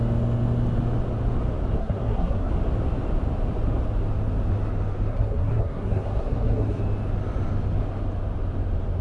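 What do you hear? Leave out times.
Kawasaki Ninja 1000SX's inline-four engine running at low revs on the move, heard from the rider's position. The engine note shifts in pitch a few times as the throttle changes, over steady wind and road noise.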